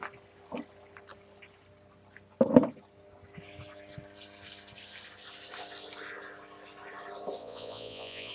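A couple of knocks, the loudest about two and a half seconds in, then water trickling and splashing through a vertical hydroponic tower from the reservoir barrel, growing louder near the end.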